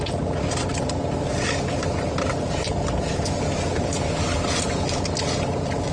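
Steady low hum of a car idling, heard from inside the cabin, with faint wet chewing and smacking clicks from someone eating a falafel sandwich and a brief handling of a foam takeout container.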